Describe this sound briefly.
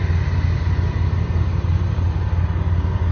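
Oshkosh M1070 heavy tractor's diesel engine running steadily under load as it hauls a trailer up a gravel road, a deep continuous rumble.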